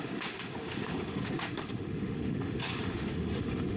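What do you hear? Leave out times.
Footsteps crunching through dry bamboo leaf litter, with sharp cracks of dry twigs and canes snapping or knocking at irregular intervals, about a dozen in all. A steady low rushing noise lies underneath.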